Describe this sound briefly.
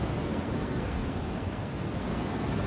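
Ocean surf breaking and washing up a sandy beach: a steady rush of waves with no let-up.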